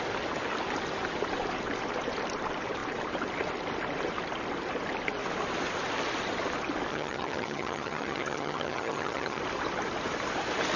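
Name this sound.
alarm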